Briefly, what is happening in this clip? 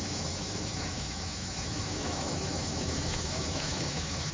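Steady hiss of steam escaping from standing USATC S160 2-8-0 steam locomotives.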